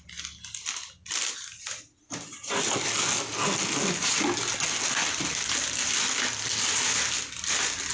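Packaging rustling and crinkling as a laptop power adapter is handled out of the box: short broken rustles at first, then steady dense crinkling from about two and a half seconds in.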